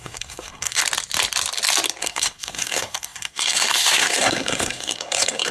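A trading card pack's wrapper being torn open and crinkled by hand, in two spells of crackling about half a second in and again about three and a half seconds in.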